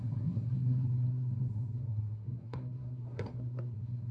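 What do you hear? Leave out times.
Sharp plastic clicks as a TV's bezel frame is set back onto the LED panel and pressed into place, about five of them, over a steady low rumble that is louder than the clicks.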